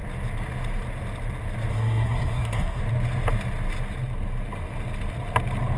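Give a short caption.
Airflow rushing and buffeting over a wing-mounted GoPro HD Hero during hang-glider flight: a low, continuous rumble that swells and eases with the air speed and gusts.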